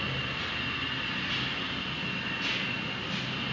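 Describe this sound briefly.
Water filtration plant machinery running steadily: a constant rushing hum with a steady high whine over it.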